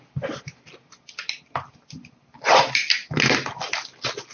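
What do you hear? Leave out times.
An Upper Deck The Cup hockey card tin and the box inside it being opened and handled: knocks, scrapes and rustling in irregular bursts.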